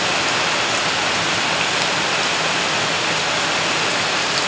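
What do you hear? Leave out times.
Heavy rain pouring steadily onto corrugated metal roofs, a dense even hiss.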